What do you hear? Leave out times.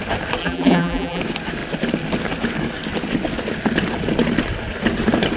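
E-mountain bike rolling down a dry trail of volcanic rock and pine needles: steady tyre noise on the loose ground with constant rattles and clicks from the bike over bumps. Now and then a sharper knock.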